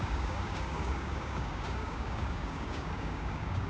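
Steady city traffic noise on a wet street, with a low, uneven rumble underneath.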